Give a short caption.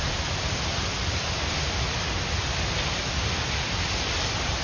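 Loud, steady rushing of whitewater pouring out below a dam.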